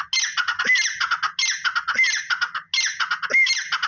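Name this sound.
francolin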